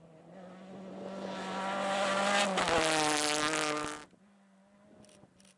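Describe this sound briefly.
Rally cars on a gravel stage passing one after another. Each engine note grows louder and climbs as the car approaches.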